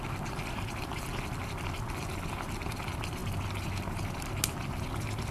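Water in a plastic bucket bubbling and sizzling around fire-heated quartzite stones, a steady noise with one sharp tick about three-quarters of the way through.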